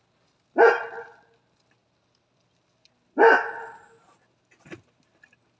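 A dog barking twice, two single barks about two and a half seconds apart, each trailing off quickly, with a few faint clicks near the end.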